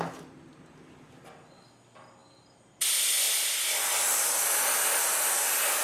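Harbor Freight 50-pound portable sandblaster blasting abrasive onto a steel tractor part: a loud, steady hiss of air and sand that starts suddenly about two and a half seconds in. Before it there is only faint handling of the plastic-wrapped blast gun.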